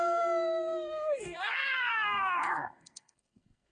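A voice holds a steady hummed note, then breaks about one and a half seconds in into a louder, high, meow-like wail that rises and then falls away. It stops abruptly about three seconds in.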